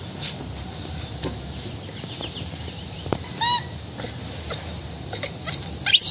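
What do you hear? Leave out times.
Baby macaque crying.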